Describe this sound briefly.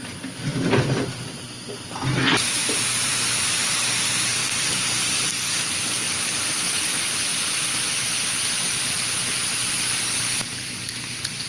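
Dental equipment hissing with a steady rush of air, most likely suction or an air spray at the extraction site.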